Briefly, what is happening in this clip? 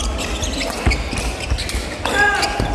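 Sports-hall sound during badminton play: sneakers squeaking on the court floor in short, sharp squeals, frequent sharp taps of rackets hitting shuttlecocks, and a steady murmur of voices echoing in the hall.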